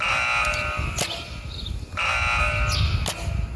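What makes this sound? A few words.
toy dart blaster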